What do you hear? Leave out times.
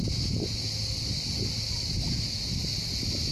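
Cicadas buzzing, a constant high drone.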